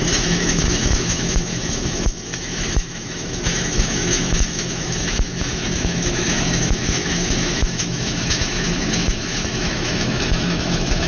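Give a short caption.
Shielded metal arc (stick) welding with a 7018 electrode on a vertical plate joint: the arc burns with a continuous crackling sizzle full of fine rapid pops.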